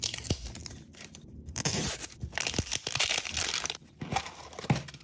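Printed plastic-film wrapper of an L.O.L. Surprise ball being peeled and torn off, crinkling in bursts, loudest in the middle, with a few sharp clicks in between.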